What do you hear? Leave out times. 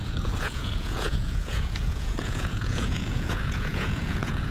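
Wind buffeting a close microphone with a constant low rumble, mixed with frequent short scrapes and rustles, like a nylon jacket brushing the mic.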